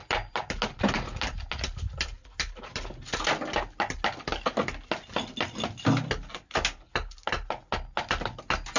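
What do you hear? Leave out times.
Hammer and mason's trowel knocking and tapping on hollow concrete blocks and mortar.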